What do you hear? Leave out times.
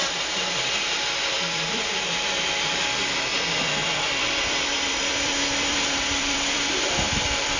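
Radio-controlled 18-wheeler's drive motor and gearbox whining steadily as the truck hauls its loaded lowboy trailer across the floor.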